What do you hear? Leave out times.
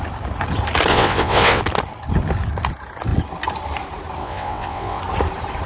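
Bicycle riding over rough asphalt, heard from a handlebar-mounted phone: a low rumble of road and wind with irregular rattles and knocks from the bike, which the rider puts down to the gears.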